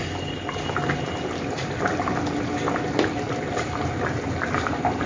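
Chicken curry gravy bubbling at a steady simmer in a pan on a gas stove, with small pops and ticks scattered through.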